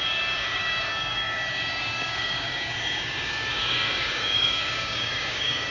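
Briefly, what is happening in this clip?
Boeing 727-200's three Pratt & Whitney JT8D turbofans running at low power as the jet taxis: several steady high-pitched whining tones over a rushing jet noise.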